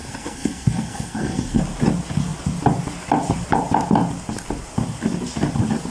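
Cake batter being beaten by hand in a plastic bowl: an uneven run of wet slaps and knocks against the bowl, with a few sharper clacks about three to four seconds in.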